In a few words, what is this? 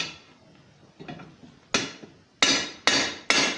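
hammer on anvil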